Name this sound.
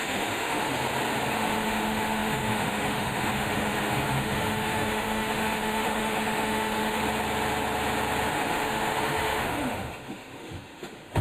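truck engine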